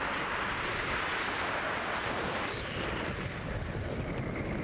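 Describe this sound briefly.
Loud, steady wind rushing over a GoPro's microphone during a tandem parachute descent low over the ground.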